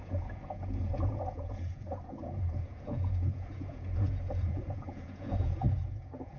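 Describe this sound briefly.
Outrigger sailing canoe under way in a 10–15 knot breeze: water rushing and splashing along the hull, with gusty wind rumbling on the microphone. The level rises and falls unevenly with the waves and gusts.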